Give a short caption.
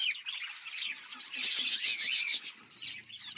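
A flock of budgerigars chattering continuously, a dense mix of many overlapping chirps, warbles and short calls.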